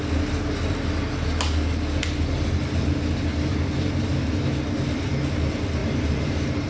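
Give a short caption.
Ford 351 Windsor (5.8 L) small-block V8 running on an engine dynamometer.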